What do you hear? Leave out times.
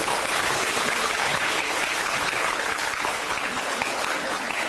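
Theatre audience applauding, a steady wash of clapping.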